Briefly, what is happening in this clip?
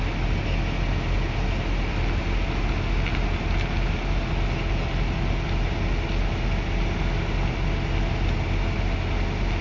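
Semi-truck's diesel engine running steadily at low speed while the tractor slowly backs and pivots its trailer, a low even hum with no revving.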